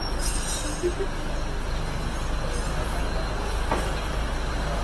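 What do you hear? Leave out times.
Hong Kong double-decker electric tram heard from its upper deck: a steady low rumble.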